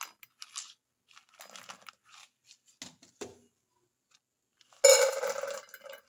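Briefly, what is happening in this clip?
Dry dog kibble poured from a scoop into stainless steel dog bowls, the pellets hitting the metal.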